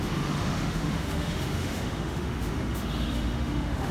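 Steady background traffic noise: a continuous low rumble of passing vehicles with no clear single event.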